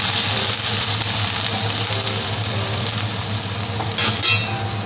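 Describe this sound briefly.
Soy sauce sizzling in a hot wok around a whole frying chicken.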